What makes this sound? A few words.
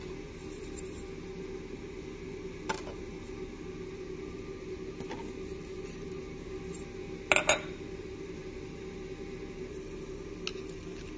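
spoon stirring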